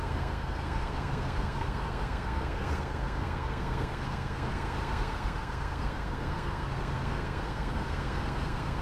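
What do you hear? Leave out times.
Triumph Speed Twin's parallel-twin engine running steadily at road speed, mixed with constant wind and road noise.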